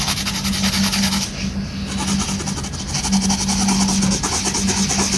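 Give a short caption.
Colouring pencil scratching on paper in quick back-and-forth shading strokes.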